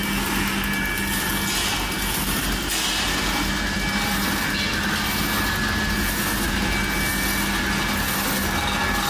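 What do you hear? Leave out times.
Automatic shrink-wrapping machinery. For the first stretch, plastic cups clatter and knock as they are handled at the film-wrapping section. After a sudden cut, the machines run with a steady hum and faint, regular ticking.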